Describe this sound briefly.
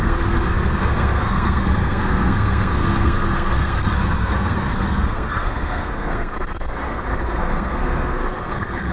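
Racing kart engine heard from onboard, revving up and down as the kart accelerates and brakes through the corners of a lap, over a constant low rumble.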